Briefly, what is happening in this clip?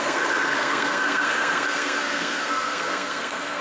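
Model passenger train running along the layout track: a steady whine over an even rolling hiss.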